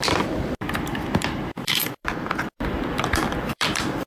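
Plastic keycaps clicking and clacking as they are handled and set into a clear plastic compartment tray: a handful of separate sharp clicks. The sound cuts out completely for a moment several times.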